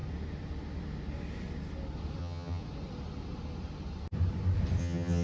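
Steady low rumble of a moving transit vehicle, heard from inside its cabin. About four seconds in, the sound drops out for an instant and comes back louder and deeper.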